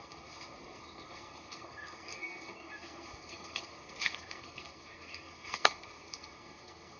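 Forest ambience with a few faint bird chirps, broken by short sharp clicks or snaps; the loudest comes about five and a half seconds in.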